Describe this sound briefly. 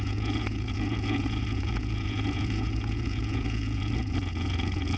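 ATV engine running steadily while riding along a dirt trail at an even speed, its pitch holding nearly constant throughout.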